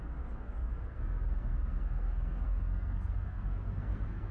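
Steady low rumble of road traffic, growing louder about a second in.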